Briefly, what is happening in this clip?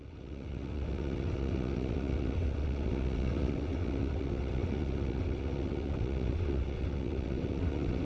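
De Havilland Beaver floatplane's engine and propeller running steadily, heard from inside the cockpit.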